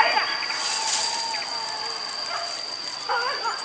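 Hunting dogs on a wild boar chase giving a few yelps and barks, one at the very start and another about three seconds in, over a steady high-pitched drone of insects.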